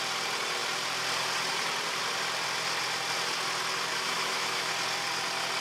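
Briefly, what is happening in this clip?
A Toyota Harrier's four-cylinder engine starting for the first time after a head gasket replacement.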